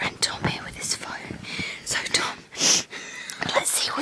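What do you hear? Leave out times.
A person whispering, ASMR-style.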